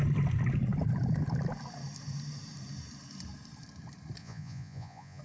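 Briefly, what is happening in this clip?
A scuba diver breathing through a regulator, heard underwater.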